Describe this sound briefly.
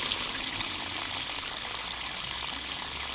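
Brass outdoor tap running at full flow, water splashing onto the ground.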